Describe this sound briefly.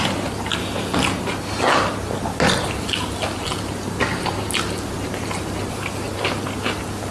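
Eating by hand from a serving tray: scattered short clicks and scrapes of fingers gathering rice against the tray, mixed with chewing and mouth sounds. A faint steady low hum runs underneath.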